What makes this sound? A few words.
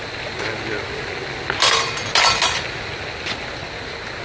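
rapier blades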